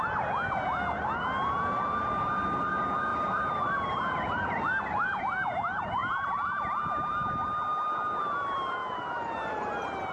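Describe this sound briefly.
Vehicle sirens sounding on a street.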